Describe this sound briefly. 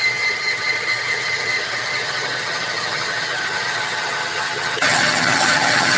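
Sawmill machinery running with a steady high whine.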